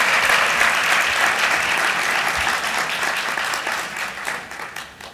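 Audience applauding, the clapping thinning into a few scattered claps and dying away near the end.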